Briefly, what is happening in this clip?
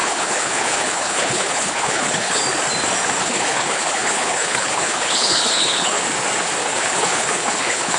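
Steady, even rushing noise like running water.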